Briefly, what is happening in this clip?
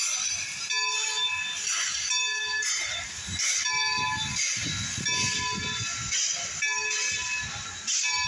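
Railroad wheels squealing on the rails as a train moves: a series of shrill tones that break off and start again at changing pitches, over a low rumbling.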